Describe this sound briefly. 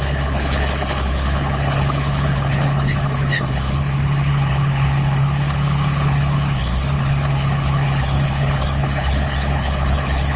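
Heavy-equipment diesel engine running steadily.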